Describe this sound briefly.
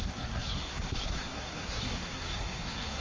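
Footsteps on a wet path of grid paving blocks.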